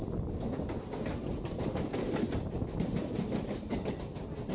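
Mumbai suburban EMU local trains running close alongside each other: steel wheels clattering over rail joints over a steady rumble, heard through an open coach doorway as a Central Railway local passes on the next track.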